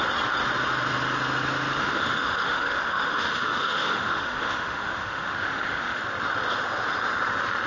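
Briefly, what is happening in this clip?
Ducati Monster's V-twin engine running at highway speed, with steady wind and road noise over the microphone.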